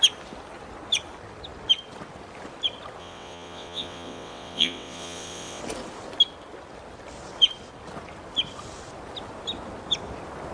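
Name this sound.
river otter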